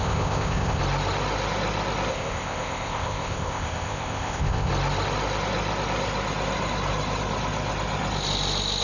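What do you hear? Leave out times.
Truck crane's engine idling steadily.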